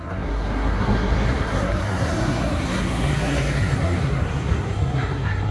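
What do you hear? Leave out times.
Road traffic passing close by.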